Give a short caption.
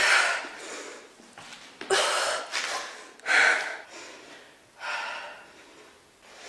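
A woman breathing hard from exertion.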